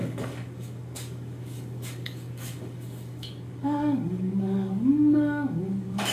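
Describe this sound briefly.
Spoon stirring and tossing salad in a plastic bowl: many light clicks and scrapes, with a few sharper knocks.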